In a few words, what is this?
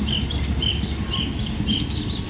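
bird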